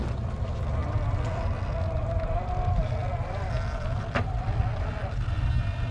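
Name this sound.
RC crawler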